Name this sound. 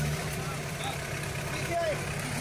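SUV engine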